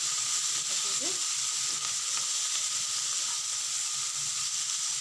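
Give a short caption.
Cubed potatoes and freshly added chopped fenugreek leaves sizzling in hot mustard oil in a kadhai while being stirred with a wooden spatula: a steady frying hiss throughout.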